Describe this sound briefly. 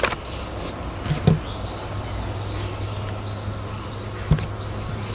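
Steady high-pitched insect drone in woodland over a low hum, with a few faint clicks scattered through.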